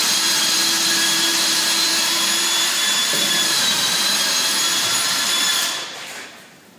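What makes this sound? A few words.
power tool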